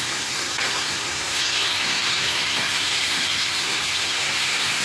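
Chicken, pork and flat green beans sizzling in oil in a paella pan as the sofrito fries, with one sharp knock about a second in. The sizzle gets a little louder about one and a half seconds in.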